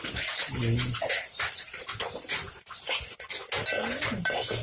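A metal spoon repeatedly knocking and scraping against an aluminium cooking pot as a mushroom masala is stirred.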